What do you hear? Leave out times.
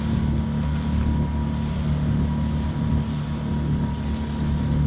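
Motor of a Pelican Bass Raider 10E fishing boat running steadily under way, a low drone with a thin high whine over it. Water rushes past the hull and wind buffets the microphone.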